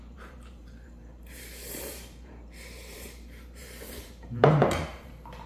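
Instant ramyeon noodles being slurped in three airy sucking bursts, about one and a half, two and a half and three and a half seconds in, then a brief louder burst about four and a half seconds in.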